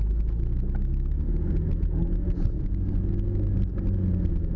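Off-road vehicle engine running steadily at low revs while the vehicle drives slowly along a rough forest track.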